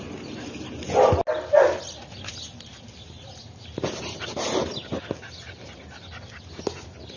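A dog barking: two loud barks a little over a second in, then fainter, scattered sounds.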